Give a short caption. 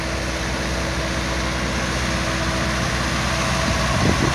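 A parked semi truck's diesel engine idling: a steady low hum with a constant drone, growing gradually louder.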